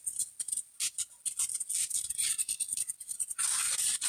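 Seasoning shaken from a shaker bottle over a bowl of cornbread dressing: faint, irregular little taps and rattles, with a louder rustle near the end.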